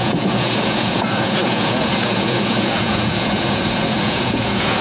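Steam hissing steadily from low around the front end of NSW 36 class steam locomotive 3642, with a few sharp knocks, the clearest about a third of a second in and just over a second in.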